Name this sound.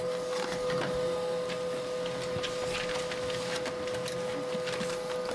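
printer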